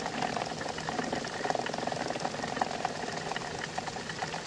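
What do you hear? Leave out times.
A machine runs steadily while a 14 mm end mill takes a light side cut along a metal block, with a constant chatter of fine ticks from the cutting edges.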